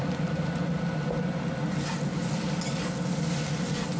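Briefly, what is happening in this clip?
Fried rice sizzling in a wok over a steady low hum.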